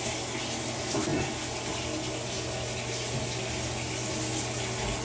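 Steady hissing background noise, with one short knock about a second in from the metal hand plastisol injector being handled.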